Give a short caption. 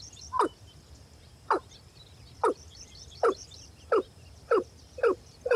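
A rail calling.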